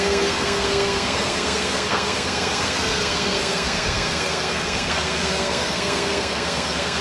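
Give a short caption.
Hitachi crawler excavator's diesel engine and hydraulics running steadily while digging, with a held whine that wavers slightly. A few faint knocks are heard.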